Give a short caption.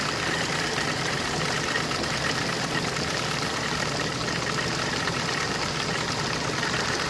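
Small milling machine running steadily, its spindle turning a small cutter that is machining the clamped metal workpiece, with a constant motor hum and whine.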